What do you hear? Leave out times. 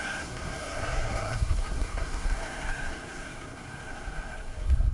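A 2002 BMW 525i's 2.5-litre inline-six idling steadily, with a strong low rumble throughout.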